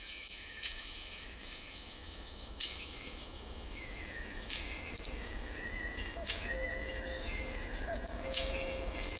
recorded with omni mics and electromagnetic antenna. cuckoo and sferics.